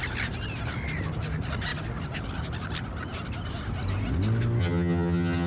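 Black-headed gulls calling with short harsh cries over the water. About four seconds in, a low engine hum comes in and starts to rise in pitch near the end.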